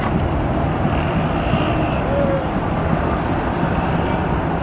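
Steady low outdoor rumble, like distant city traffic or wind on the microphone, with no clear single event.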